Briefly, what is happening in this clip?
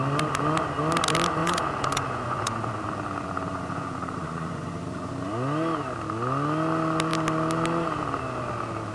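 Snowmobile engine running under changing throttle, its pitch repeatedly rising and falling.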